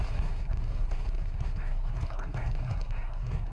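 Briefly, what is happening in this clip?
Steady low rumble of wind buffeting the microphone, with road noise, from a Honda Gold Wing GL1800 motorcycle cruising at highway speed.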